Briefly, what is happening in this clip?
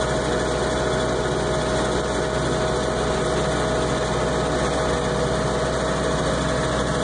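Tractor engine running steadily under load while cutting hay, heard from inside the cab.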